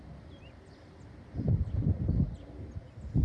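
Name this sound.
wind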